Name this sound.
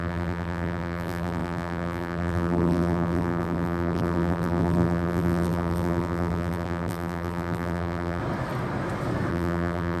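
car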